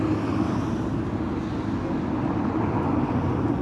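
Canal boat's engine running steadily, a low even hum with a continuous haze of noise over it.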